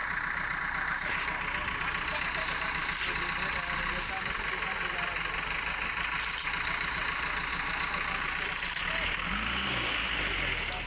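A heavy vehicle engine running steadily, revving up and back down once near the end, with people talking over it and a few short knocks.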